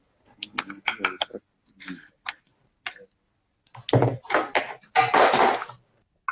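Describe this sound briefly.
Scissors cutting through the puffy crust of a canotto-style pizza.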